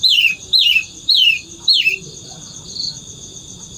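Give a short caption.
Long-tailed shrike (cendet) singing loudly.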